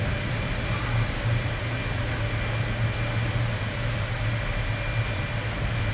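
Steady low machinery hum and hiss inside a submersible's cabin, with a faint thin high tone above it.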